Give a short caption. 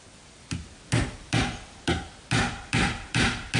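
Hammer driving nails into wooden boards.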